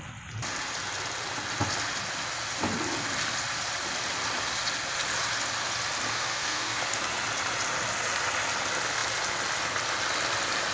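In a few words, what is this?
bubbling curry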